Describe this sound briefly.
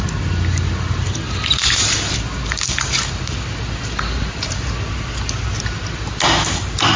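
Clear yellow jelly slime stretched and squished between the hands, giving soft sticky clicks and pops.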